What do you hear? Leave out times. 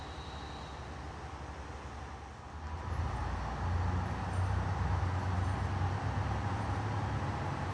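Diesel express train running into the platform and past close by.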